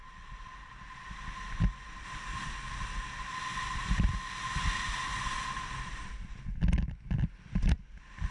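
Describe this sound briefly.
Wind buffeting a body-mounted action camera's microphone while skiing fast downhill, with skis running over groomed snow.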